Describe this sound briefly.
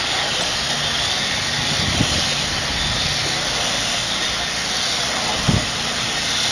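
Homemade spin screed running: a stainless steel tube spun by a corded electric drill, with the motor running steadily as it works over wet concrete.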